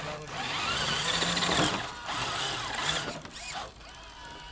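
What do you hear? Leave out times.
Electric drive motor of an RC rock crawler whining, rising and falling in pitch as the throttle is opened and let off.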